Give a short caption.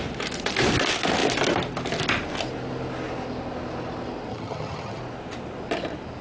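Wooden paneling cracking and splintering as it is wrenched off the trailer front.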